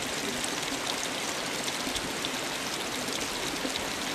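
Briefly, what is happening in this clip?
Steady rushing of a forest stream's running water.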